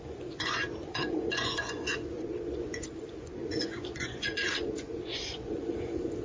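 Metal spoon and fork scraping and clinking against a ceramic bowl, scooping up the last of the food from the nearly empty bowl. The scrapes come in two short clusters, about a second in and again around four seconds in.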